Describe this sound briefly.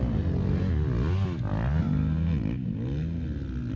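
Off-road dirt bike engines revving and accelerating on a muddy track, the pitch climbing and dropping again and again with the throttle and gear changes, with some clatter and scraping.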